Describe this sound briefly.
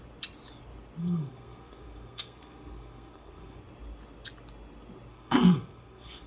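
Close-up eating sounds of a person eating with her fingers.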